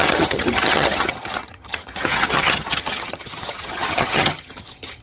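A brown paper mailer being torn open and handled, with irregular crinkling and tearing of paper.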